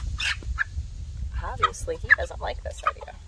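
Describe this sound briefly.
Young chick cheeping in short scattered calls as it is held and handled.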